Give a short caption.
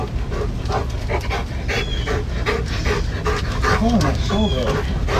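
A dog panting, in quick steady breaths.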